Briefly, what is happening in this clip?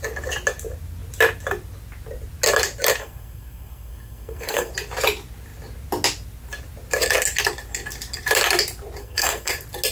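Plastic wiring-harness connectors being handled and pushed onto R35 GT-R ignition coils, clicking into place, with wires rustling. The clicks come in irregular clusters with short pauses between them.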